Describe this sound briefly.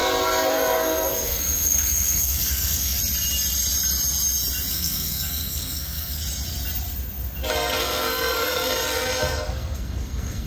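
Norfolk Southern freight train's diesel locomotive horn sounding six blasts, five long and one short, as the train approaches and rolls by. Under the horn.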